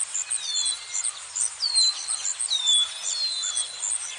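Nature ambience: insects chirping in a rapid, steady high pulse, with a bird calling in short whistles that slide down in pitch, about five of them.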